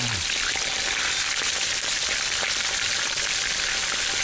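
Fish frying in hot oil in a wok: a steady sizzle with scattered small crackles and pops.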